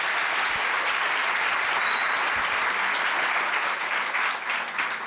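Audience applauding steadily in a large room, tailing off near the end.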